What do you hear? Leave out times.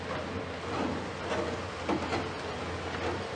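Komatsu PC490 long-reach demolition excavator's diesel engine running steadily under a clatter of irregular cracks and knocks as its demolition jaws crush the concrete top of a tower and broken concrete falls away.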